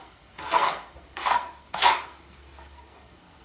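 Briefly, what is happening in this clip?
Steel brick trowel scraping and turning mortar in a metal wheelbarrow.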